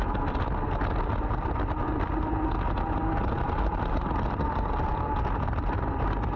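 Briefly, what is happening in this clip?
Racing kart's 100cc two-stroke engine running continuously at speed, its pitch wavering slowly up and down as the revs change, over a steady rushing noise.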